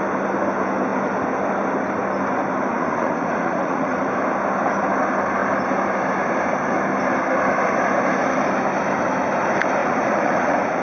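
Steady wash of water and wind with a faint low boat-engine hum beneath it, and a single sharp click about nine and a half seconds in. The sound fades out near the end.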